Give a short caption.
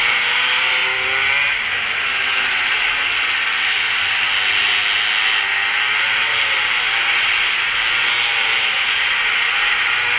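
Mini moto engine running hard, its buzzing pitch rising and falling as the bike is ridden lap after lap.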